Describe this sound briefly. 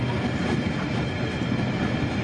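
Freight train of covered hopper wagons rolling past, with the steady, unbroken noise of steel wheels running on the rails.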